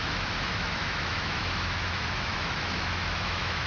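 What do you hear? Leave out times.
Cabin noise of a Cessna 140A in flight: the piston engine and propeller give a steady low drone under a constant rushing of air, with no change in pitch or level. The engine is running to break in a new cylinder.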